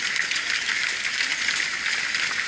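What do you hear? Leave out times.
Footsteps of many runners on the road: continuous shoe scuffing with many sharp individual footfalls, over a steady high hiss.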